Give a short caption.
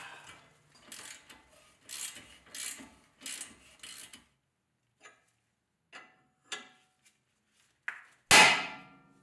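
Ratchet wrench clicking in short strokes as the 3/4-inch castellated nut is spun off a Jeep's tie rod end stud.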